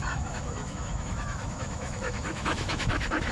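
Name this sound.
dog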